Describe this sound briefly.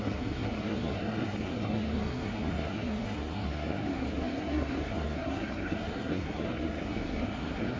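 Steady low hum of room ventilation, with a faint steady tone running through it.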